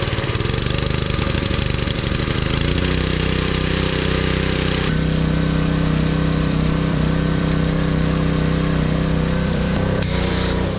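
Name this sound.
pressure washer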